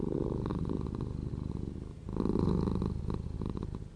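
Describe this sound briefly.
Domestic cat purring.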